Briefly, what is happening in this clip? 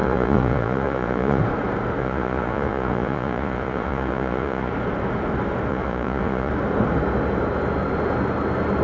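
Steady road and engine noise inside the cabin of a 2009 Daihatsu Move kei car driving, picked up by a dashcam microphone.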